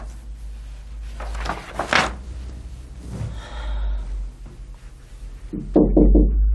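Large sheets of paper rustling as they are handled and put down, with one sharper crackle about two seconds in. Near the end there is a brief vocal sound, like a sigh.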